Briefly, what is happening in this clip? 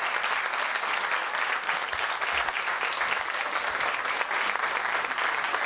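Steady applause from a crowd of people clapping their hands.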